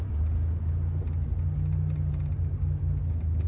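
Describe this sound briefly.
Buick Grand National's turbocharged V6 heard from inside the cabin while driving, a steady low drone with a light wash of road noise.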